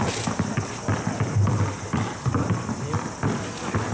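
A basketball being dribbled on an asphalt court, mixed with the quick patter and scuffs of sneakers as a player drives toward the basket, in a run of irregular thuds.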